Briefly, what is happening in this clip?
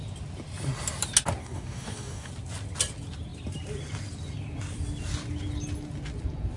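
Ratchet and 17 mm socket working on a car's oil drain plug that won't break loose: a few sharp metal clicks and clinks.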